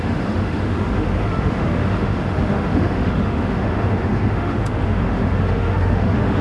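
GM GT26CW-2 diesel-electric locomotive's EMD 16-cylinder two-stroke diesel running with a steady low drone as it approaches hauling passenger cars. A short high tone repeats at even spacing.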